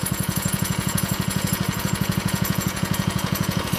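Go-kart's small engine running steadily under way, a loud, rapid, even putter.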